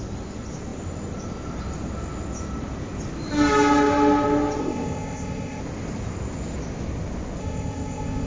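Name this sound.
horn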